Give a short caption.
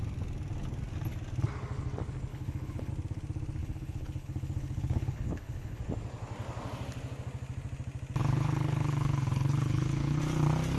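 A vehicle's engine running steadily, heard from on board while driving, with a hum that wavers in pitch.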